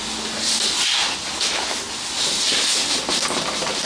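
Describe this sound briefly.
Irregular scuffs and rustles of a chocolate Labrador moving about on a laminate floor.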